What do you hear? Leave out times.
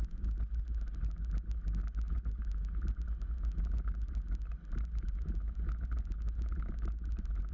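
Cozy Mk4's pusher piston engine and propeller running steadily at low power while the plane rolls on the ground, a deep rumble that holds level throughout.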